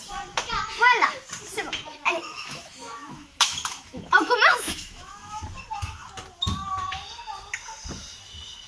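Children's voices crying out and exclaiming, no clear words, two of the cries sliding up and down in pitch, with a couple of short knocks.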